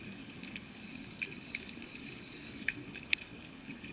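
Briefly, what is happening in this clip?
Underwater ambience.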